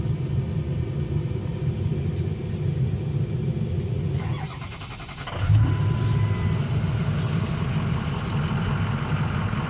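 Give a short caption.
Ford 6.0 Power Stroke V8 turbodiesel of a 2004 F-450 Super Duty starting and running at idle, heard from inside the cab.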